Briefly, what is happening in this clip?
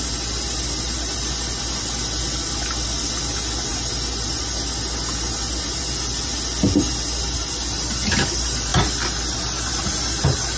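Metal cooking pots and utensils clanking and knocking several times.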